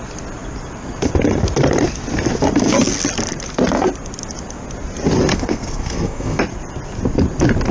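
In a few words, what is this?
kayak pedal drive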